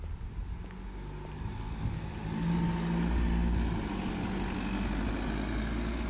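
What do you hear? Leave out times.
A car driving past on the road.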